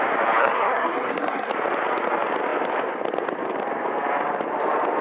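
Jet engine noise from a formation of BAE Hawk T1 jets overhead: a steady rush with a crackle in it, easing a little about halfway through.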